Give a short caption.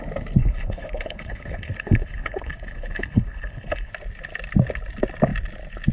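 Underwater sound picked up by the diver's camera: water movement with scattered sharp clicks and knocks and a faint steady hum.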